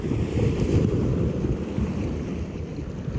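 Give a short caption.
Wind buffeting the microphone with a gusty low rumble, over the wash of small waves against shore rocks.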